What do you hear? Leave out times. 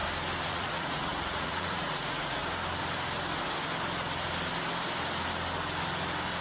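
Steady whirring noise with a low hum from a wall of spinning LED hologram fan displays.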